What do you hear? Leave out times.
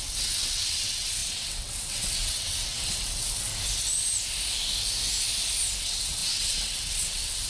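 Narrow-gauge Double Fairlie steam locomotive hissing steam from its open cylinder drain cocks as it pulls away.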